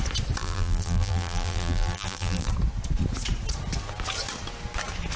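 Tennis ball bouncing on a hard court and being struck with a racket: a series of sharp knocks, about a second or so apart, the loudest a little over two and a half seconds in.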